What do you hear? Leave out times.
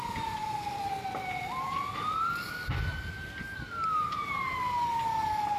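A siren wailing in a slow repeating cycle.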